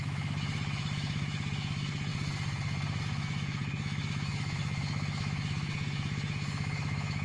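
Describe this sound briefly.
A 38 HP diesel engine drives a tracked floor saw, running at a steady speed, while its segmented diamond blade grinds through wet concrete. The engine drone is steady, with a high steady whine over it.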